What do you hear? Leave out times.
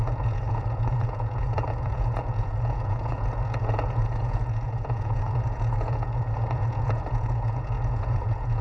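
Road and wind noise picked up by a handlebar-mounted GoPro Hero 4 on a moving bicycle: a loud, steady low rumble with frequent small knocks and rattles as the wheels roll over bumps in the street.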